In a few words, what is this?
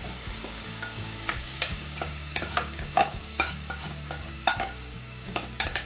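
frying pan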